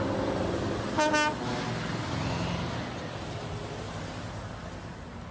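Scania container truck's diesel engine running as it pulls through a turn, with one short horn toot about half a second in. The engine sound slowly fades toward the end.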